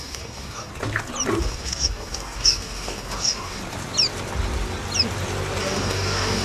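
Newly hatched quail chicks peeping: short, thin, high cheeps that slide downward, repeated about every two-thirds of a second over a low background rumble.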